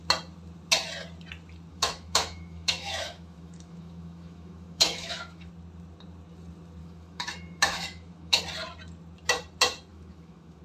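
A metal spatula scraping and knocking against a metal karahi while stirring chicken pieces in sauce: about a dozen sharp clanks and scrapes at irregular intervals, over a steady low hum.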